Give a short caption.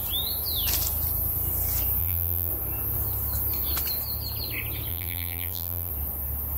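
Small songbirds chirping in a few short, sweeping phrases spread through the stretch, one a quick rapid series, over a steady low rumble.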